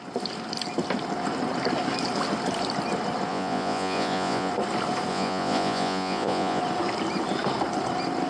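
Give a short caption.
Small boat's outboard motor running steadily under way, with a constant hum and scattered knocks.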